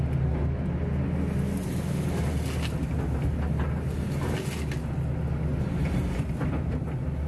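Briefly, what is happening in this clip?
Kato crawler excavator's diesel engine running steadily under working load, with a few brief clanks as it digs and moves soil.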